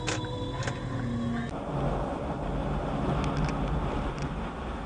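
Steady road and engine noise of a car driving on a highway, picked up by its dashcam. Before that, steady tones from the previous clip cut off suddenly about one and a half seconds in.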